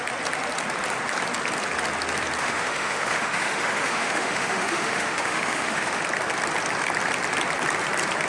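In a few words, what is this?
applause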